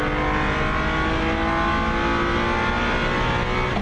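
Hakosuka Nissan Skyline's straight-six engine, heard from inside the cabin, pulling hard under acceleration with its pitch rising steadily. About four seconds in the sound breaks off briefly for an upshift, then picks up again.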